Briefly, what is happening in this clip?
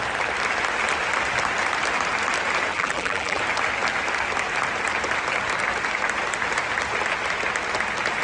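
A stadium crowd applauding: many people clapping steadily, without cheering or chanting.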